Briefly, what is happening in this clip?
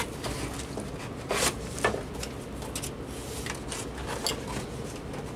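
Cardboard box and packing insert rustling and scraping as a rotary desk telephone is unpacked, with a few sharper knocks and scrapes.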